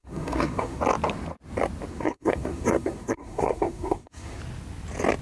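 Scissors cutting through dress fabric, a run of short crunchy snips, with the sound broken by several brief silent gaps.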